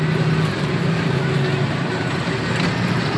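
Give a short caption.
Steady engine-like running noise with a low hum beside a children's ride train on its track, with faint voices in the mix.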